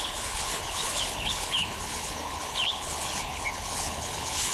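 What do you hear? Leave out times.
Outdoor countryside ambience.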